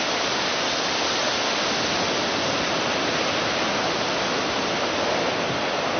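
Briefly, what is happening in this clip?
Heavy ocean surf breaking on a rocky coast, a continuous roar of crashing waves and whitewater.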